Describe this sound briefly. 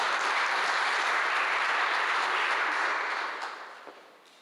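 Conference audience applauding.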